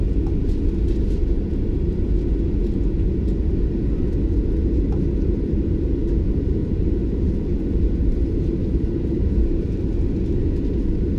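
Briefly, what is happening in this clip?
Cabin noise of a Boeing 737-800 taxiing: a steady low rumble from its CFM56-7B engines at taxi power and the aircraft rolling along the taxiway, with a faint steady whine above it.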